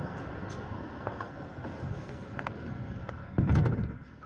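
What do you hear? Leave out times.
Steady background rumble.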